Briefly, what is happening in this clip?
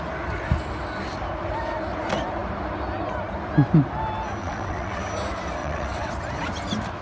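Traxxas Summit RC crawler's brushless motor, run by a Tekin RX8 Gen2 with a 1900kv motor, giving a faint high whine that comes and goes as it crawls over rocks. This sits over a steady background hiss.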